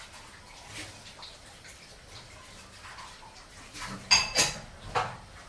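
Dishes being washed by hand at a sink: low watery handling sounds, then three sharp clinks of dishware knocking together near the end, the first ringing briefly.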